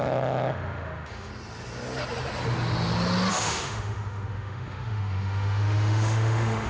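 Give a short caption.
First-generation Subaru Impreza's flat-four engine accelerating away hard.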